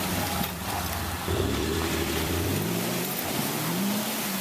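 Ford Ranger pickup's engine running and then revving up twice, rising in pitch each time, as the stuck truck tries to drive out of mud and broken ice with its tyres spinning.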